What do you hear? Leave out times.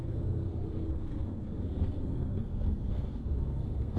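Scania K310 coach's rear-mounted diesel engine heard from inside the cabin while under way: a steady low drone. The engine note climbs slowly.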